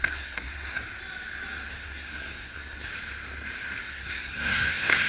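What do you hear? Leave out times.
Ice hockey play.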